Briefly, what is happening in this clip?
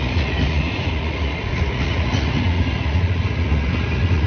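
Container flatcars of a freight train rolling past, a steady low rumble of steel wheels on the rails with faint repeated clicks of wheels over rail joints.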